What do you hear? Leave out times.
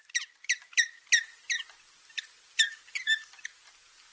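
Woodpecker calling.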